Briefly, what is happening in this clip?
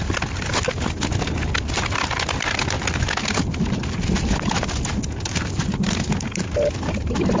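Irregular clicks, taps and light rattles of gloved hands working inside an open desktop computer case, handling SATA power cables and a drive.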